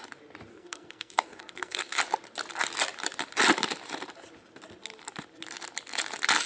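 Foil trading-card pack wrappers crinkling and being torn open by hand, in irregular bursts of rustling with sharp crackles, loudest near the end as the wrappers are swept together.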